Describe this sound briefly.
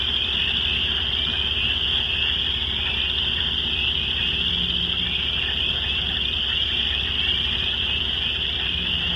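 A dense chorus of many frogs calling at once: a continuous mass of rapid, high-pitched repeated notes that never lets up, with a faint low hum underneath.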